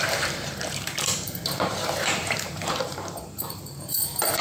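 A plastic spatula stirring chicken in thick frying masala in an aluminium pot: a string of irregular scrapes and knocks against the pot, the sharpest two near the end.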